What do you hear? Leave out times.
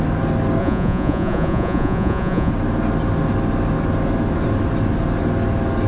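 Tractor engine running steadily under load while pulling a disc harrow through freshly turned sod.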